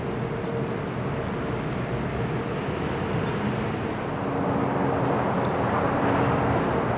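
Steady downtown city noise: a constant drone with a couple of faint steady hums in it. It grows louder about four and a half seconds in.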